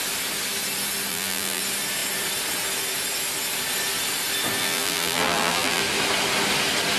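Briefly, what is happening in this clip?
Vertical band-saw headrig and sawmill conveyors running, a steady machine hum with the noise of the saw working wood.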